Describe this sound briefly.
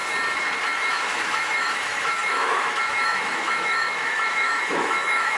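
Lionel O-gauge toy steam train running on three-rail track.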